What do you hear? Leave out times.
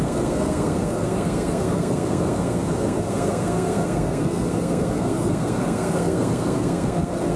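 Twin Yamaha 250 outboard motors on a Kingfisher 3025 GFX boat running at a steady speed: an even engine drone under a constant rush of wind and water.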